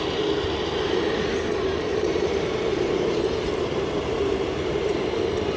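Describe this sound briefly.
Electric drive of an RC scale crawler, motor and gears whirring steadily under load as it climbs a dirt trail.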